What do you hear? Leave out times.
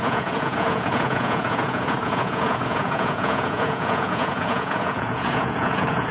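Steel concrete-pipe mould spinning on its roller wheels, a loud steady mechanical rumble and rattle, as the mould is turned to pack wet concrete into the pipe wall.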